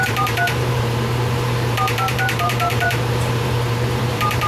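DTMF telephone tone generator chip, driven by a microprocessor that steps through number combinations, sounding dialling tones: quick runs of about six or seven short two-tone beeps, each run lasting about a second. One run ends just after the start, another plays about two seconds in, and a third starts near the end. A steady low hum runs underneath.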